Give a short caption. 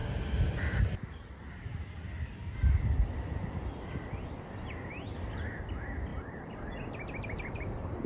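Outdoor ambience.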